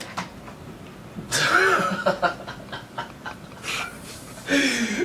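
A man chuckling and laughing in two bursts, about one and a half seconds in and again near the end, with a few faint clicks before them.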